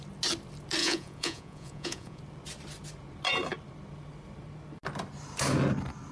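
Kitchen handling sounds at a clay cooking pot: a few light knocks of a spoon against the pot, then an aluminium lid set on with a short ringing clank. Near the end a click and a brief whoosh as the gas burner is lit.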